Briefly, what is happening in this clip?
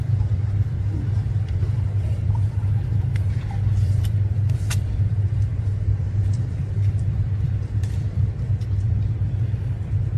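Steady low rumble with a few faint ticks.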